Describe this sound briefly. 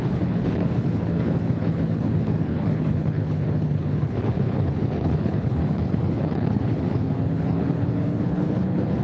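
Honda VFR750's V4 engine running under way at a steady cruise over a constant rush of wind and road noise, its pitch rising gently a couple of times as the bike speeds up.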